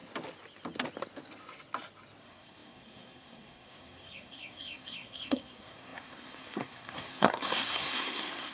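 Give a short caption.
Birds calling in short chirping trills over quiet outdoor ambience.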